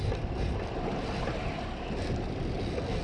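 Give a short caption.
Wind buffeting the microphone over water sloshing against the boat's hull, a steady rumbling noise.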